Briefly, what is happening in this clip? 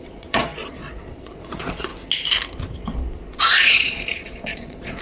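Scattered knocks and clinks of dishes and tins being handled on a kitchen worktop.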